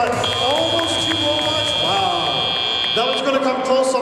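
An FRC field's end-of-match buzzer sounding one steady, high-pitched tone for about three seconds, marking the end of the match, over voices and arena crowd noise.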